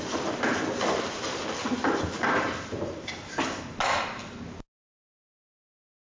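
Cardboard and paper props handled on a desk: a handful of sharp knocks and scrapes with rustling, the last and loudest about three and a half seconds in. The sound then cuts out to dead silence about four and a half seconds in.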